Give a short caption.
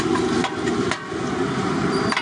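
Roadside street-food stall ambience with traffic noise, broken by several sharp knocks.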